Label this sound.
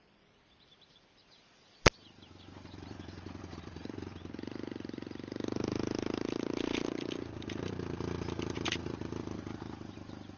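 motorcycle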